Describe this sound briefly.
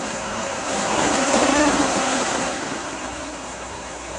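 Sea surf washing on a rocky shore.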